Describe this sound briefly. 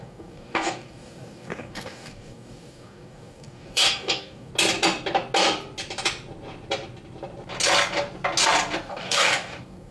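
Socket ratchet clicking in short runs.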